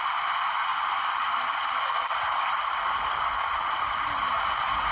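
Steady hiss of noise, with a faint tick about two seconds in and another near the end.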